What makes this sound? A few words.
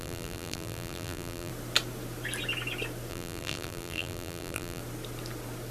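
room tone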